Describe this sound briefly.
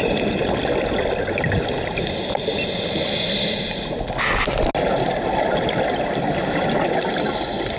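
Underwater sound through a dive camera's housing: a steady muffled rush with gurgling bubbles from scuba regulators, and scattered sharp clicks and a few knocks.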